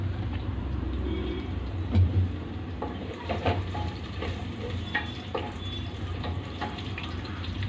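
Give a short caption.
Cooking-pot and container handling at a gas stove: scattered clicks and knocks of a spoon on a metal pan and of plastic spice boxes.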